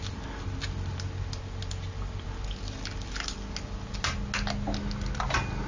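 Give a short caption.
Black adhesive tape being peeled slowly off a circuit board.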